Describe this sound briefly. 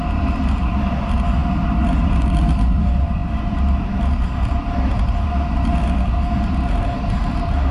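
Road bike on Roval Rapide CLX 50 carbon wheels rolling at about 35 km/h: steady wind buffeting on a handlebar-mounted action camera's microphone and tyre noise on wet asphalt, with a thin steady whine running through it.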